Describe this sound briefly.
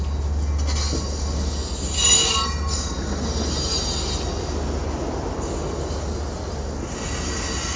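Amtrak California passenger cars of a San Joaquin train rolling past, with high-pitched wheel-on-rail noise over a low steady rumble.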